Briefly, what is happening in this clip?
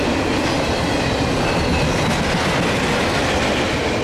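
Freight cars of a fast intermodal train rushing past, with steel wheels clicking over the rail joints.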